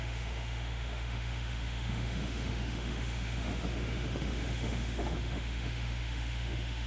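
Fire engine running steadily with a low engine hum, driving the pump that feeds a foam hose, over an even hiss of spray. Faint voices come through about one and a half to five and a half seconds in.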